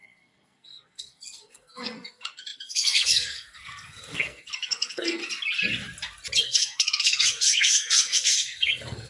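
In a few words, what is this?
budgerigar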